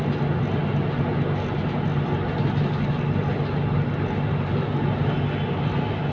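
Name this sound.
metro train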